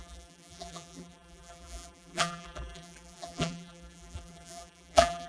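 Wooden rolling pin rolling out bhatura dough on a wooden board, with three sharp knocks in the second half.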